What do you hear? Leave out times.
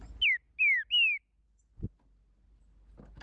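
Green-winged saltators (trinca-ferro) singing.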